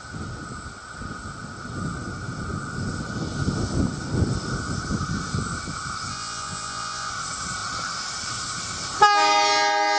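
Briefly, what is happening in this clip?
NSW 44 class diesel-electric locomotive approaching under power, its engine rumble growing louder.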